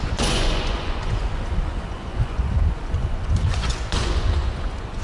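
BMX bikes rolling over a concrete floor: a steady low rumble of tyres, with two sharp knocks, one just under half a second in and one a little past the middle, as the bikes bump and clatter.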